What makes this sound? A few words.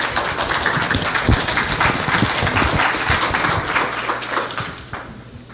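applause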